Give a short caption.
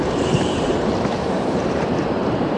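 Steady rush of river water.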